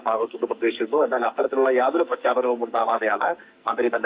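Speech: a person talking steadily, with a short pause near the end.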